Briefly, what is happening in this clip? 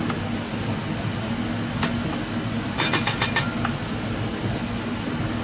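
A spoon stirring a thick chicken-and-vegetable filling in a stainless steel saucepan.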